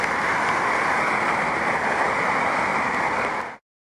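Steady, muffled rushing noise of rain falling on and around a body-worn camera, cutting off suddenly near the end.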